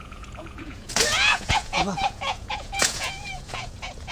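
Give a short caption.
Animal calls: a burst of loud, overlapping calls, each falling in pitch, repeated many times, after a short faint steady tone.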